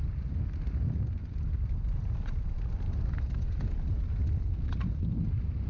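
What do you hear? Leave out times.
Wind buffeting a helmet-mounted camera's microphone during a fast mountain-bike descent, a loud, steady low rumble. Tyres roll over dirt and gravel, with scattered clicks and rattles from the bike.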